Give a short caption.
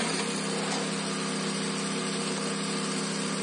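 Gasoline kinetic log splitter's small engine running steadily.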